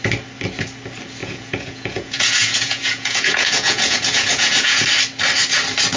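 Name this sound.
sandpaper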